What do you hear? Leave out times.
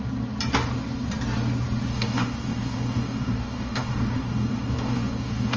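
Tomato masala sizzling in a nonstick frying pan after a splash of water.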